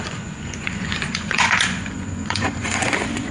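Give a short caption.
Cats crunching dry kibble, with irregular sharp crunches and clicks of pellets on the tray.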